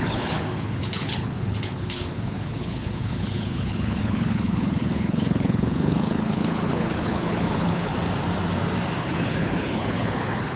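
Steady rumble of road traffic that swells for a few seconds midway as a vehicle passes, with a few faint clicks a second or two in.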